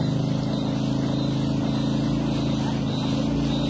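Motorboat engine running at a steady pitch while moving at speed, with water rushing past.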